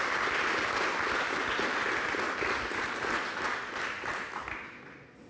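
Audience applauding in a large hall, dying away about four and a half seconds in.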